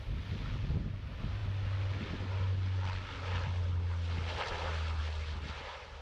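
Saab 340 twin-turboprop airliner rolling along the runway, its propellers giving a loud, steady low drone under the rush of the engines. The sound cuts off abruptly near the end.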